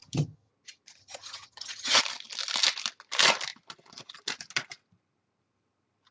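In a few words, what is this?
card packaging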